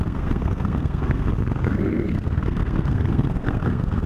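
Motorcycle running at road speed, a steady engine drone mixed with wind rushing over the microphone.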